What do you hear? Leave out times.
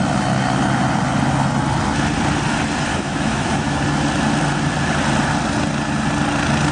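Bo-105 helicopter's twin turboshaft engines and main rotor running loud and steady on the ground, with a faint high turbine whine over the rotor sound.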